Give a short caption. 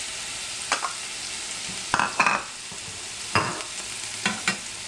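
Pre-blanched Brussels sprouts sizzling in hot fat in a nonstick frying pan as they pan-roast.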